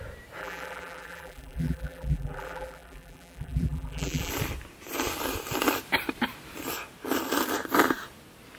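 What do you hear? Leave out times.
A person slurping and chewing spicy instant ramen noodles in short, held-back slurps.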